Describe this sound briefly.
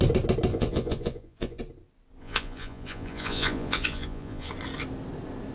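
Metal spoon clicking against a glass measuring cup and a stainless-steel mixing bowl while peanut butter is scraped out.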